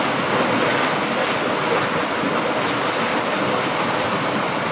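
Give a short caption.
Steady splashing and churning of river water as a herd of African elephants wades through it.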